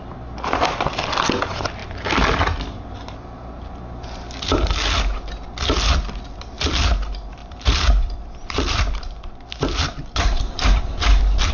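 Large chef's knife chopping fried chicken nuggets on a wooden cutting board, each stroke a crunchy cut ending in a thud on the wood. After a few rustling handling sounds, the cuts come one at a time, then from about nine and a half seconds in turn into fast steady chopping, about three to four strokes a second.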